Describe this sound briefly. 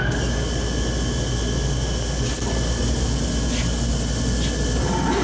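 Format panel saw running while an SIP panel is fed along its table.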